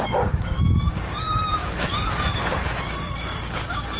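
Puppy giving a series of short, high-pitched yips and whines, with a dull thump about a second in.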